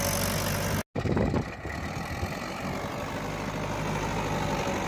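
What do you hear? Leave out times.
Mahindra 585 DI tractor's four-cylinder diesel engine running steadily under load as it pulls a blade leveller through loose sandy soil.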